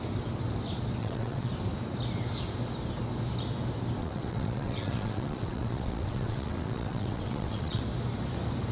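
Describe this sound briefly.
Outdoor ambience: small birds chirping again and again over a steady low rumble.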